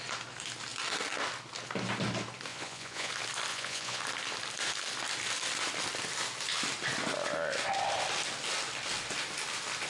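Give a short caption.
Plastic packaging crinkling and rustling as hands tear open and pull apart a bubble-lined plastic bag, in irregular crackles throughout.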